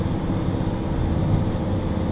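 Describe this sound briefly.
Mercedes-Benz Citaro II city bus heard from inside the passenger cabin while under way: a steady engine hum over road rumble.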